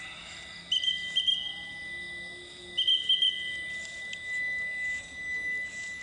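Two short, trilling whistle blasts about two seconds apart, over a steady high-pitched tone.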